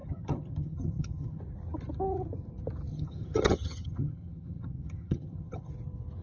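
Hens clucking now and then in a coop, among clicks and rattles of the wire-mesh door and its metal hook. A brief loud rustle about three and a half seconds in.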